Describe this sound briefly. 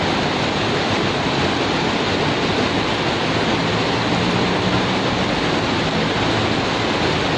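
Heavy rain in a steady, dense hiss, with water pouring off the edges of tiled roofs.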